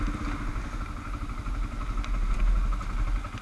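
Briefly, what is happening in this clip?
Dual-sport motorcycle running on a dirt and gravel track, heard from on the bike.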